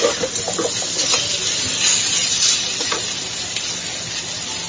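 Pumpkin, potato and pointed gourd frying with grated coconut in a kadai, a faint steady sizzle, with a few light scrapes and clinks of a spatula stirring during the first few seconds.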